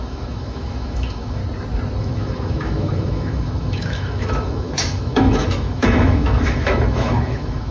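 Meat drippings trickling from a tilted pan of sliced steak into a saucepan of red wine and beef stock, with a silicone spatula scraping the pan. A couple of knocks about five seconds in, then a loud clunk of cookware on the gas stove's grate about six seconds in, the loudest sound.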